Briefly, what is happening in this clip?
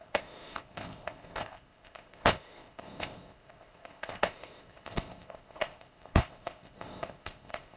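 Irregular plastic clicks and light knocks from gloved hands working at the plastic bottom case of an ASUS X456UJ laptop, with a few sharper clicks among them.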